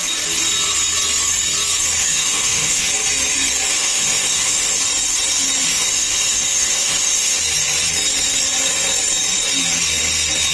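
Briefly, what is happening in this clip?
Angle grinder running steadily, its disc grinding rust and pitting off the steel blade of an old meat cleaver.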